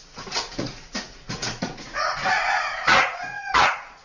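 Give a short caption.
A dog barking repeatedly in loud, sharp single barks and short runs, with a chicken squawking in between.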